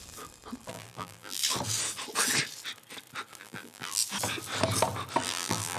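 A person panting heavily and unevenly in fear, with quick breathy gasps and short pauses between them.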